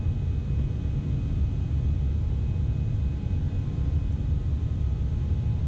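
Steady flight-deck noise inside an Airbus A320: a loud, even low rumble of engines and airflow with a hiss over it.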